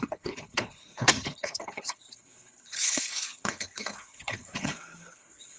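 Irregular clicks, light knocks and rattles of a damaged camper door's bent metal window trim being handled, the loudest knock about half a second in, with a brief rustle about two and a half seconds in.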